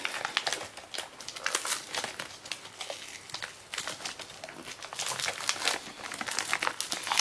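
Crinkly packaging being crumpled and pulled apart by hand: a run of irregular crackling rustles with short pauses between handfuls.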